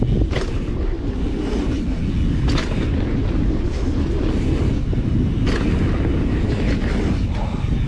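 Wind buffeting the microphone over the tyre rumble of a mountain bike riding fast down a dirt trail, with a few sharp knocks as the bike hits bumps.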